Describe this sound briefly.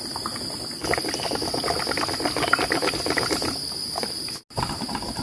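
A chorus of insects, giving a steady high-pitched tone throughout.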